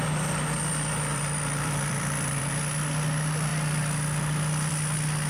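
Sakpattana KM-67 rice combine harvester running steadily while harvesting: a continuous low engine hum with a thin high whine above it.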